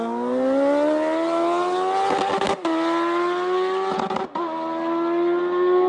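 Sport motorcycle engine accelerating hard and climbing in pitch, with three quick upshifts, about two and a half and four and a half seconds in and near the end, each a brief cut in the sound followed by a lower note that climbs again.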